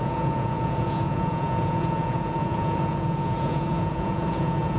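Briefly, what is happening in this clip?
Airbus A320 cabin noise while taxiing: jet engines at idle, a steady rumble with a steady whine, heard from inside the cabin.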